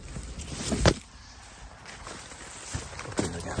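Footsteps and the rustle of wheat plants brushing past as someone walks through a standing wheat crop, with one louder thump about a second in.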